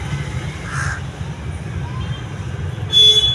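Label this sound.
crow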